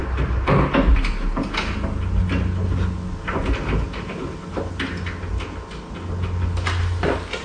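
Scattered light clicks and knocks of a smart deadbolt's metal parts being handled and fitted to a door while its mounting screws are turned by hand. The sharpest knock comes about half a second in.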